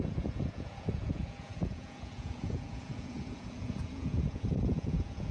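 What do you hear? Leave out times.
Wind buffeting the microphone in irregular low gusts, with a faint steady hum underneath.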